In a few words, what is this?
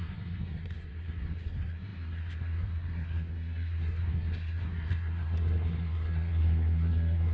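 tractor engine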